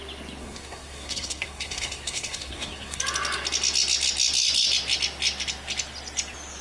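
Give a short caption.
European goldfinches chirping and twittering in short bursts.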